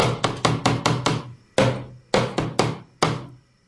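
Rapid sharp knocks in short runs, about four or five a second, each ringing briefly.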